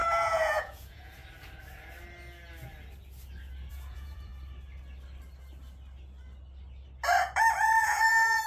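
Rooster crowing: one loud crow ending about half a second in, quieter crowing after it, and another loud crow near the end.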